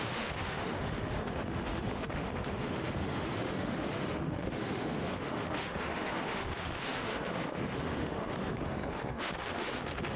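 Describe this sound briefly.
Wind rushing and buffeting on the microphone of a camera mounted outside a diesel Jeep Wrangler JK driving fast along a dirt track, with the vehicle's engine and tyre noise underneath and a few brief knocks from bumps.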